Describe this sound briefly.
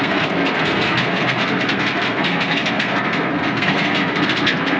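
Roller coaster train on SheiKra's chain lift hill, a steady, loud mechanical clatter of the lift and train with dense, rapid ticking that does not let up.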